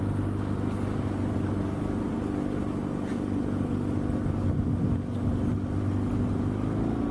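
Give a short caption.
Outboard motor on a small jon boat running steadily.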